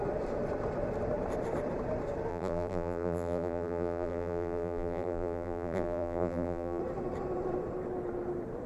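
Zero electric motorcycle under way: a steady motor whine over a continuous rush of wind and road noise. The whine's pitch sags a little in the second half, then climbs again near the end.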